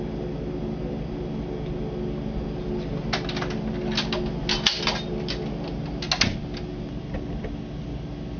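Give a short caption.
A steady low hum of several held pitches.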